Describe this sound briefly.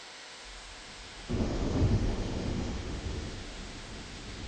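Steady rain falling.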